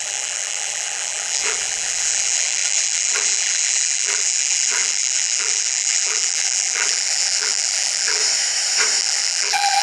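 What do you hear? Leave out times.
Zimo DCC sound decoder playing a BR Standard 9F steam locomotive sound through a small baby boomer speaker in the model.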